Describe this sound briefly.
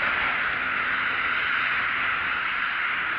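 A crow cawing in several harsh bouts.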